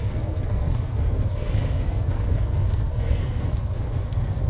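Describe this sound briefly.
Steady low rumble of wind buffeting the microphone on a moving bicycle, with road noise underneath.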